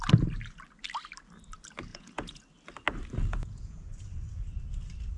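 A released crappie splashes into the water about a third of a second in, followed by scattered knocks and clicks of handling on the plastic kayak. From about three seconds in a low steady rumble runs on.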